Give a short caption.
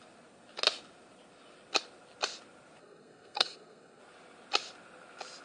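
Sharp gunfire pops from a 1/200-scale radio-controlled Bismarck model firing broadsides.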